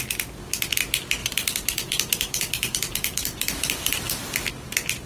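A retractable click pen being clicked over and over, rapid sharp clicks at roughly eight to ten a second, with a short break about half a second in and another near the end.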